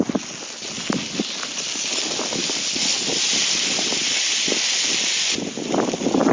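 Bacon strips frying in a hot cast-iron pan: a steady sizzle with scattered spitting pops of fat. A little before the end the hiss drops away and the pops come louder and closer together.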